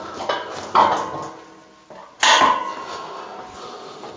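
Heavy steel welding table being rolled about on its heavy-duty swivel casters, with two sharp metallic knocks that ring briefly, one about a second in and a louder one about two and a half seconds in.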